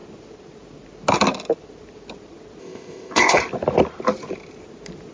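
Handling noise: two short bursts of rustling and knocks, about a second in and again around three to three and a half seconds in, as things are moved about and a hairbrush is picked up.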